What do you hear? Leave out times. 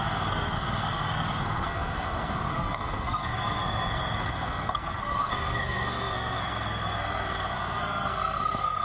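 Yamaha TDM 850 (4TX) parallel-twin motorcycle engine running on the move, heard from low on the bike with wind and road rush. The engine note sinks slowly as the bike slows, climbs again as it pulls away and holds steady.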